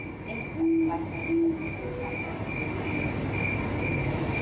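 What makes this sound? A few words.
ambient noise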